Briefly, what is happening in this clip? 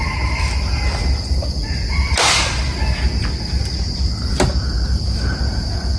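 A rooster crowing faintly, over a steady high hum. Two sharp clicks cut through.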